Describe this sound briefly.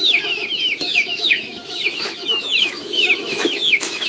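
A flock of chickens clucking, with a constant rapid high-pitched chirping over the clucking.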